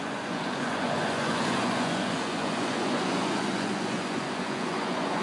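Street traffic noise, a steady wash of passing vehicles that grows a little louder from about a second in.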